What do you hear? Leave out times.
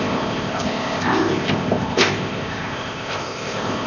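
Vertical hydraulic metal-chip briquetting press running.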